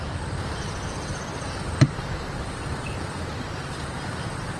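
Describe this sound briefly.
Riverbank ambience.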